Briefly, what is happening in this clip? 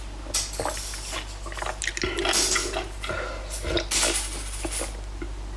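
Someone drinking soup straight from a bowl: short sips and swallows.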